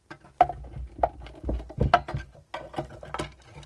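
Screwdriver prying and scraping at the aluminium cover of a base-station power-amplifier module: a rapid, irregular string of sharp metallic clicks and knocks with low bumping as the cover, stuck down with old thermal paste, is worked loose.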